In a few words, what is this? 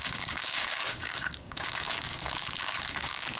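foil packaging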